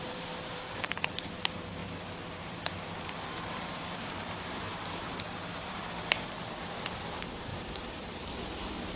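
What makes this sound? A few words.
kitchen ambience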